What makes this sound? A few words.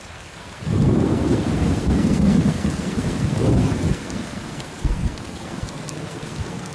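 thunderstorm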